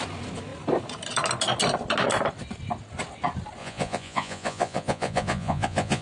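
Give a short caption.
Hand chisel cutting into a carved wooden panel: a run of sharp clicks and taps as chips come away.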